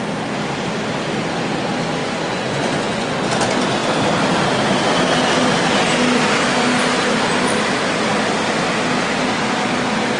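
Busy city street traffic with double-decker buses running past: a steady wash of road noise that swells in the middle and eases off toward the end.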